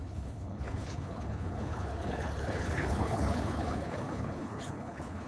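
A car passing by on the road, its noise swelling to a peak about three and a half seconds in and then fading.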